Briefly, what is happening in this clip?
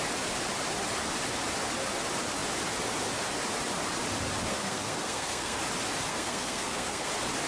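Waterfall pouring into a rock plunge pool: a steady, loud rush of white water.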